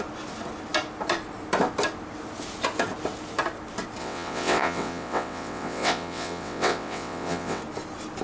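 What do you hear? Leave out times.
Irregular clicks and clacks of a quad-bay hard drive enclosure's front cover being worked loose, lifted off and knocked against the case.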